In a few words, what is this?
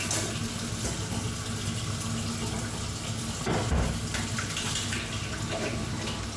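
water tap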